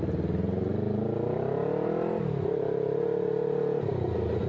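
Twin-cylinder Yamaha R25 engine in a modified old Yamaha Vixion motorcycle, heard from the rider's seat. Its pitch rises for about two seconds, drops sharply, then holds steady under throttle, with another small change near the end.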